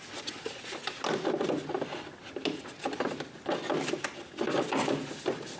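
Plastic air cleaner cover being fitted back onto a Kohler lawn tractor engine and pressed into place by hand: a string of irregular clicks and knocks of plastic on plastic.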